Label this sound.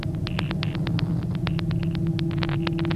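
keyboard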